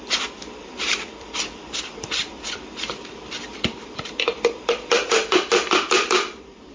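Plastic clicks and taps as a Ninja personal blender cup is handled and its blade base unscrewed. A few scattered clicks give way to a quick run of about ten sharp clicks between about four and six seconds in.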